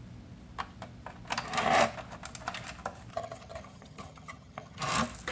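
Cables and plastic being handled as an Ethernet cable is plugged into a router's port. Scattered clicks and rustling, loudest about two seconds in and again near the end.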